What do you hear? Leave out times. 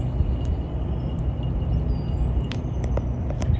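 Outdoor field ambience.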